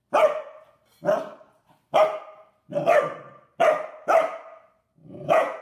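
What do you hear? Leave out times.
Standard poodle puppy barking at its water bowl.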